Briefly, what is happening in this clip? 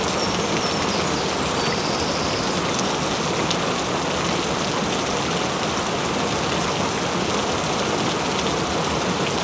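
Steady gentle rain falling, an even, unbroken hiss of drops at a constant level.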